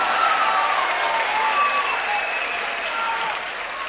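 Audience applauding, the applause slowly dying away.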